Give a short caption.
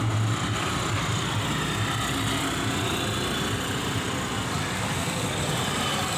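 Road traffic: motor vehicles running past on a town road.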